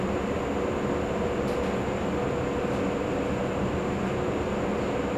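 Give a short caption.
Cabin sound inside a KAMAZ-6282 electric bus.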